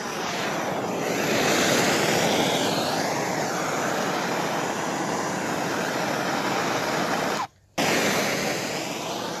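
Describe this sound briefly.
Handheld propane torch burning with a steady rushing hiss as its flame plays over a wooden board.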